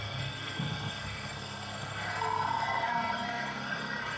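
CNC gantry milling machine's ER32 spindle running steadily with an end mill cutting a metal plate under coolant. The cut grows louder for about a second near the middle.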